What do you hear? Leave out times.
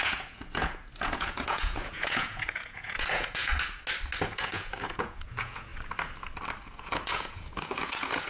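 Plastic water bottle crinkling and crackling as a dog plays with it, in dense, irregular sharp crackles throughout.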